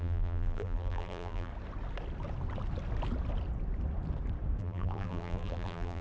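Wind buffeting the microphone with a steady low rumble, over a hiss of water and many scattered small clicks.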